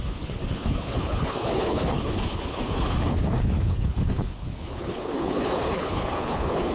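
Surf breaking and washing over shoreline rocks, with wind buffeting the microphone in a heavy low rumble.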